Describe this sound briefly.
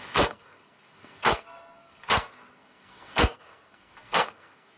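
Glock 17 9mm pistol firing 115-grain Tula ammunition.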